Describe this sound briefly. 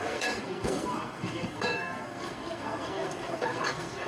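Gym weights clanking: several sharp metallic clinks and knocks, some with a brief ringing tone, at irregular intervals.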